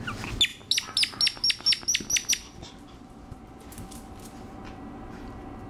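A rubber squeaky toy squeezed by hand in quick succession: about nine sharp, high squeaks at roughly four a second, each dropping in pitch, stopping about two and a half seconds in.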